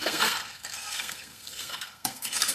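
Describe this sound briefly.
Clicks and knocks from a clear plastic jar and its screw-on plastic lid being handled, in several short, irregular clusters.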